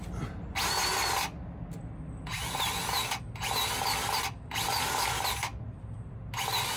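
Battery-powered grease gun motor running in five short bursts of under a second each, pumping grease into a chassis grease fitting.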